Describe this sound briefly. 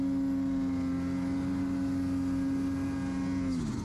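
Snowmobile's two-stroke engine running at high revs, its pitch dipping sharply and recovering again and again as the throttle is eased and reopened.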